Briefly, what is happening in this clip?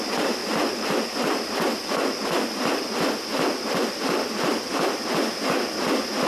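Male superb bird-of-paradise displaying to a female.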